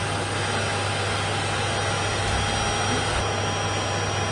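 Vorwerk Folletto (Kobold) VK220S upright vacuum cleaner running steadily with an even motor whine and airflow hiss. Its dust bag is full: the bag indicator shows yellow, the sign that the bag needs changing.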